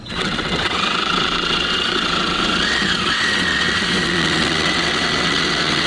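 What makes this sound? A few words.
power tool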